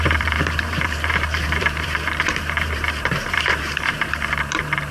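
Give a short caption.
Wooden stick stirring wet, lumpy glue-and-activator slime in a plastic container.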